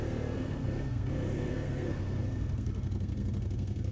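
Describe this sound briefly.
ATV engine running at low trail speed.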